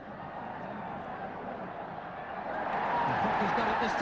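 A large cricket crowd cheering, the noise swelling steadily to its loudest near the end as the winning hit of the match is celebrated.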